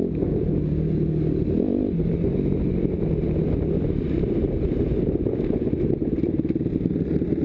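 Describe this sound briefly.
250 cc motocross bike engine revving up and down as it is ridden around a dirt track, heard from a helmet camera with heavy wind rumble on the microphone.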